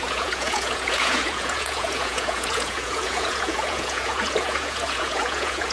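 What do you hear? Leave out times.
Shallow rocky stream trickling and flowing steadily over stones.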